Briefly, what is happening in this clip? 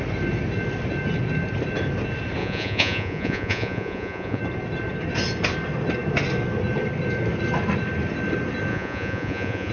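Passenger coaches rolling slowly past, wheels clicking irregularly over the rail joints above a steady rumble, with a thin steady high squeal throughout.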